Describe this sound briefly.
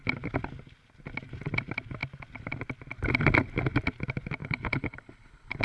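Mountain bike rattling and clattering over a rough dirt trail on a descent: a constant stream of knocks from the bike over bumps, with tyre and rushing-air noise.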